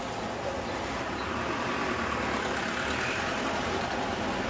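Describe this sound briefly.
A motor vehicle driving past.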